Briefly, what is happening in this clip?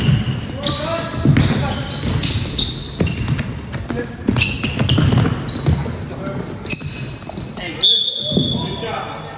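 Indoor basketball game in a large sports hall: players' voices carry across the court over the ball bouncing.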